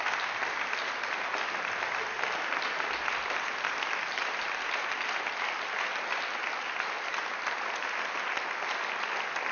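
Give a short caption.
Audience applauding.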